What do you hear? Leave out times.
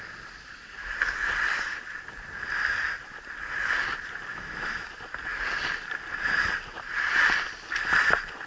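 Scattered clicks and knocks.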